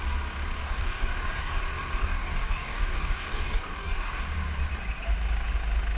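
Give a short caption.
Go-kart engine running under the driver, its pitch rising and falling over and over as the kart accelerates and slows through the corners, over a deep constant rumble. A few brief clicks or knocks sound now and then.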